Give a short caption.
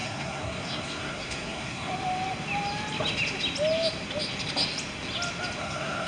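A colony of weaver birds chattering.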